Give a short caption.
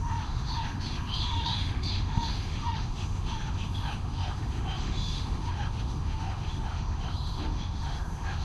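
Several marsh birds calling.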